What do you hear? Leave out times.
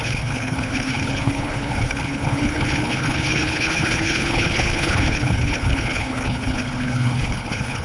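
On-board sound of a Legends race car's Yamaha 1250 cc four-cylinder motorcycle engine at racing speed. Its pitch climbs steadily under full throttle.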